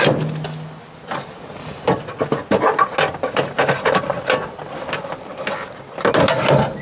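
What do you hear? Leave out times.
Hand-tool work on metal car parts: irregular clinks, knocks and rattles of tools and metal pieces.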